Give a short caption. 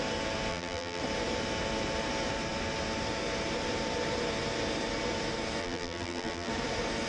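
Kawasaki H2's supercharged inline-four running flat out in sixth gear at a steady high rpm, at about 400 km/h, with a loud rush of wind over it. It holds one unchanging pitch.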